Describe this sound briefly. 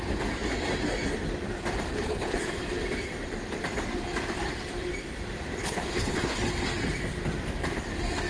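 Freight train of empty municipal-waste container cars rolling past at speed: a loud, steady rumble with the wheels clattering over the rail joints.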